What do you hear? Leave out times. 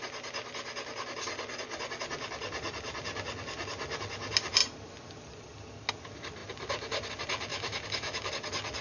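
Hand tool rubbing and scraping on an HO scale locomotive's white metal frame, in irregular strokes with a few sharp clicks between them, knocking down a casting bubble and removing paint so a ground screw will make good contact.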